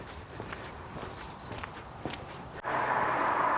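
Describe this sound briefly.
Footsteps walking on a pavement, fairly quiet.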